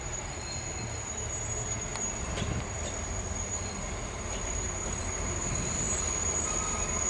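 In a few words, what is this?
diesel locomotive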